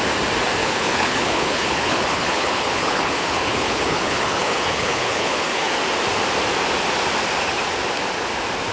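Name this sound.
ocean waves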